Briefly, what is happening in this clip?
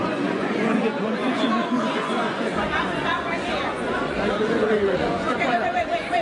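Many people talking over one another: crowd chatter, with no single voice standing out.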